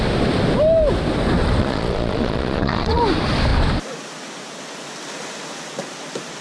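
Loud rushing water of a river rapid with wind buffeting the microphone, and two short rising-and-falling tones about a half and three seconds in. About four seconds in, the sound cuts abruptly to a much quieter, thinner hiss.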